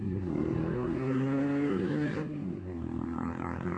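A motorcycle engine accelerating through the gears: its pitch climbs steadily, drops at a shift about two and a half seconds in, and climbs again.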